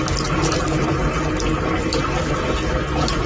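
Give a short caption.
Tap water running steadily into a bathroom sink, with scattered faint ticks.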